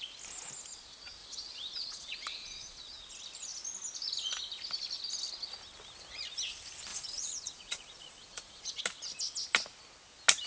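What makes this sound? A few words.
hatchet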